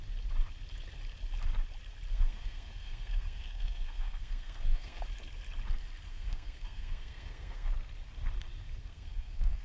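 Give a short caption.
Wind buffeting an action-camera microphone, with water lapping and slapping against a kayak hull.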